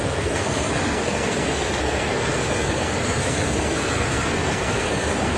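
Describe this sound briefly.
Freight train cars rolling past close by: a steady, loud rumble and clatter of steel wheels on the rails.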